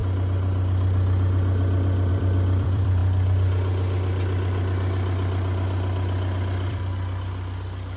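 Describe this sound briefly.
Isuzu Elf light truck's engine idling steadily, a low even hum throughout.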